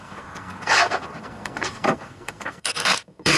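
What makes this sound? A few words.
scraping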